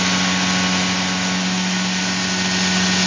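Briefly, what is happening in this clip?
Elastec All Terrain Vacuum system running at a high, steady speed with a loud, even drone.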